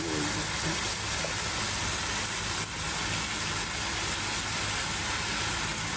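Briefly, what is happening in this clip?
Steady, loud rushing noise with a low hum beneath it, unchanging throughout, like a machine running constantly.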